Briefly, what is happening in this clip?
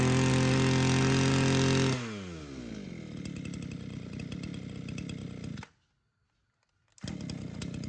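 Echo 26 cc two-stroke brush cutter engine running.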